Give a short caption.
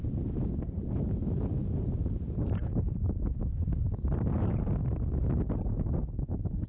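Strong wind buffeting the microphone: a loud, continuous rumbling gust noise.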